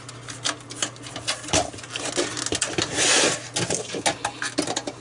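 Irregular clicks and knocks of plastic and sheet metal as a satellite receiver's front-panel circuit board is prised free of its metal chassis, with a longer scrape about three seconds in.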